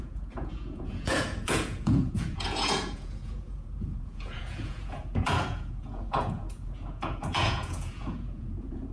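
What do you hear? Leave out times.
Sharp clicks and knocks, about a dozen spread unevenly through, from a click-type torque wrench set at 280 newton metres being pulled on a bolt that an impact wrench has already tightened. The wrench clicks over without turning the bolt, the sign that the bolt already holds 280 newton metres.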